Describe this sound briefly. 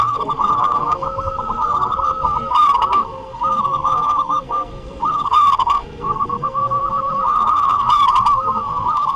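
Zebra doves (perkutut) cooing: a loud, continuous chorus of rapid trilling coos.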